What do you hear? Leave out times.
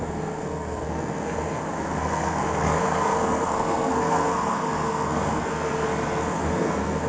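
Diesel shunting locomotive running steadily as it moves along the track, its engine noise continuous with a low hum and a steady whine on top.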